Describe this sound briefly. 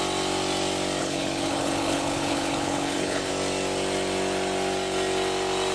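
AG 2 HP piston air compressor with a 24-litre tank running, its motor and pump giving a loud, steady hum.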